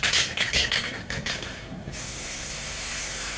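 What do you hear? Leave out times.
Aerosol spray-paint can spraying white paint onto a tailgate in steady hissing passes, broken by many short pauses between strokes.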